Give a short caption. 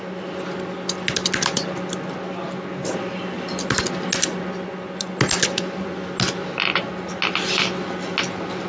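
Computer keyboard being typed on in short irregular bursts of key clicks with pauses between them, over a steady low hum.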